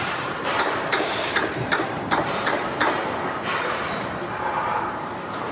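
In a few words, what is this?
knocking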